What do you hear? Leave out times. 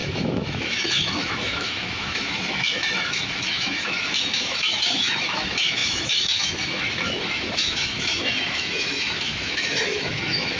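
Passenger coaches of a train rolling past close by: a steady rumble and hiss of steel wheels on the rails, with repeated clicking and clattering as the wheels run over the rail joints and a few low thumps.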